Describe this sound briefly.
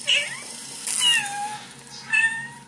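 Cat meowing.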